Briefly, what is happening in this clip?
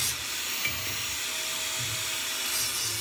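Hitachi electric angle grinder grinding metal, its disc rasping steadily against the workpiece.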